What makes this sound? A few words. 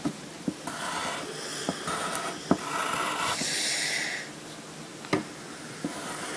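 pencil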